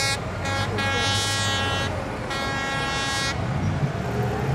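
A vehicle horn sounds four blasts, two short and then two longer ones, over a low steady engine hum.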